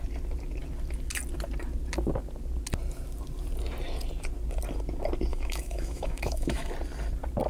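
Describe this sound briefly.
Close-miked chewing and biting of ketchup-topped poutine, with crunching and many short wet clicks. A fork scrapes and picks at the fries on the tray now and then, over a steady low hum.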